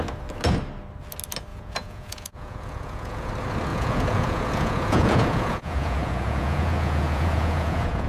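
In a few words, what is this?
truck engine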